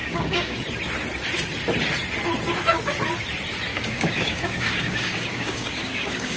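A flock of 30-day-old quail in a brooder, with scattered short, faint calls from many birds at once.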